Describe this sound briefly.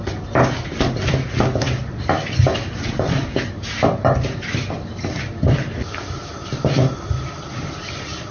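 Long thin wooden rolling pin (oklava) rolling out yeast dough on a floured silicone pastry mat, making irregular light knocks and taps as the pin is rolled back and forth and set down.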